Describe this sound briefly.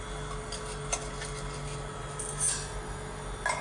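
Black and white peppercorns dropped by hand into a dry non-stick frying pan to be toasted: scattered small clicks and rattles as they land.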